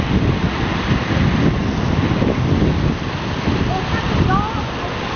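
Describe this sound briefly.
Water jetting from a broken fire hydrant in a tall column and splashing down, a steady rushing noise throughout.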